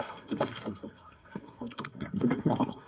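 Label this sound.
boat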